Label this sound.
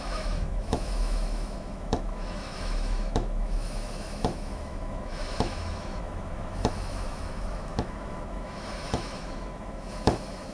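breathing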